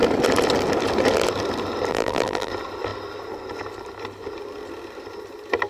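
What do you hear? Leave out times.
Mountain bike ridden fast over a rough dirt single track, recorded on the bike or rider.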